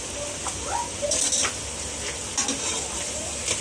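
A spoon stirring and scraping ground spices frying in hot oil in a cooking pot, over a steady sizzle. A few louder scrapes of the spoon against the pot come about one and a half seconds in and again near two and a half seconds.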